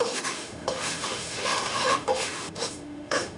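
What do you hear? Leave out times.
A spatula stirring and scraping basmati rice as it toasts in hot oil and spices in a pot, with a light frying sizzle.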